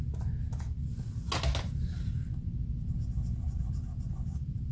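Chalk applicator scratching and rubbing lightly on paper, with a few small taps and one sharper knock about one and a half seconds in, over a steady low hum.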